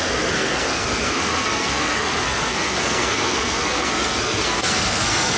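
Steady rush of falling water from Bambarakanda Falls, Sri Lanka's tallest waterfall, slightly louder about four and a half seconds in.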